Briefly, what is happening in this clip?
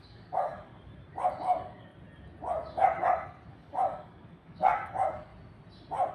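Small dogs barking in short, sharp yaps, often two in quick succession.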